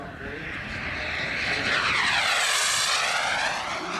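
Small gas-turbine engine of a radio-controlled Jet Legend F-16 model jet making a low pass: a whooshing whine that swells about two seconds in, its tone sweeping down and back up as the jet flies by.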